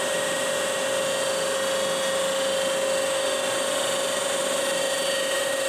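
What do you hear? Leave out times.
Birdi special-purpose milling machine running steadily: a constant machine hum with one clear steady whine, and a few faint clicks.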